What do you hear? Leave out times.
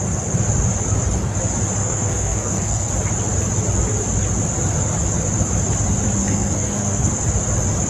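Crickets trilling in a steady, unbroken high-pitched drone.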